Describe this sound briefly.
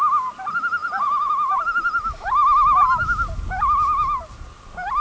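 Common loon calling.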